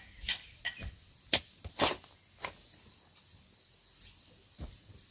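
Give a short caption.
Steel shovel digging into loose clay soil: scattered short scrapes and crunches as the blade is driven in and soil is lifted.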